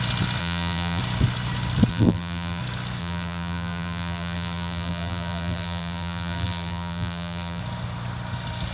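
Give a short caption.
Farmall Cub tractor's four-cylinder engine running steadily under load while pulling a plow, slowly growing quieter as it moves away.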